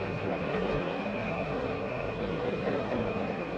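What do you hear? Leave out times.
Loaded coal cars of a freight train rolling steadily over a steel truss bridge: a continuous rumble of steel wheels on rail, with faint high squealing tones coming and going.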